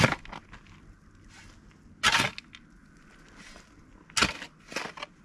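Steel shovel blade digging into dry, stony soil: four sharp, gritty scrapes, about two seconds apart, the last two close together near the end.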